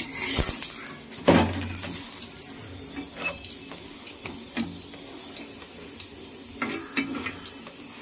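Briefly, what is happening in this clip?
A dal-stuffed roti sizzling steadily in oil on a hot tawa, with a metal spatula scraping and clicking against the griddle several times.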